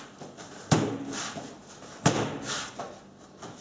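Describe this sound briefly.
Nunchaku striking a freestanding rubber torso training dummy over and over.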